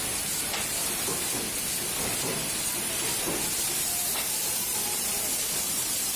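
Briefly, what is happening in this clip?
Biscuit packing machine running: a steady hissing mechanical noise, with sharp clicks from its mechanism at irregular intervals, about six in all.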